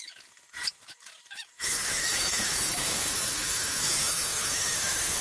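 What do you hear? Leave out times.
Electric jigsaw running and cutting through a wooden board.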